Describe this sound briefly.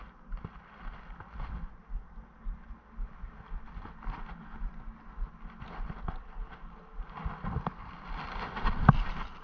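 Handling noise from a spinning fishing rod and reel: scattered small clicks and rubs over a steady outdoor hiss.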